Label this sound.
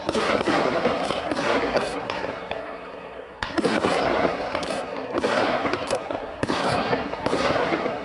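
fireworks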